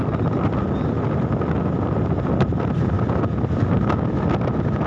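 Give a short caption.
Wind and road noise from a vehicle cruising at highway speed, buffeting heavily on the phone's microphone, with a faint steady whine underneath and crackles from the wind hitting the microphone.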